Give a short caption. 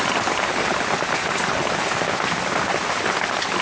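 Steady rain falling, an even hiss dotted with the patter of many drops.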